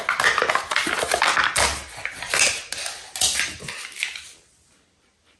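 Packaging of a powdered smoothie-bowl mix being handled and opened: a quick run of crinkles, rustles and clicks that stops abruptly about four seconds in.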